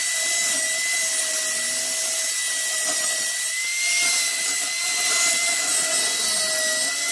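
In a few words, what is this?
angle grinder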